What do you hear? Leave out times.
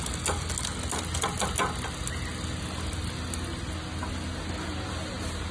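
A steady low hum, with scattered light clicks and rattles from the upturned e-bike's crank, chain and gears being turned and worked by hand.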